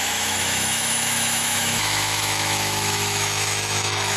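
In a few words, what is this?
jigsaw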